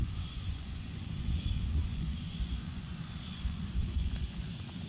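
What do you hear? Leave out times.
Forest ambience: a steady, faint, high-pitched chirring of insects.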